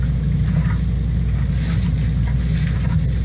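Steady low rumble of barn room tone, with faint scattered rustles and ticks above it; it fades out near the end.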